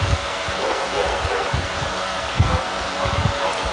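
Steady background hiss of room tone, with a few faint, irregular low thumps.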